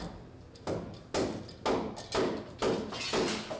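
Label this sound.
hammer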